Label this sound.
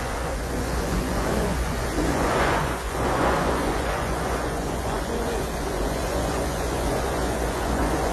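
fire hose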